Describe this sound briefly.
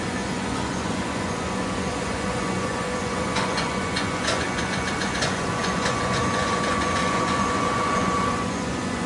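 Horizontal baler machinery running with a steady hum made up of several tones.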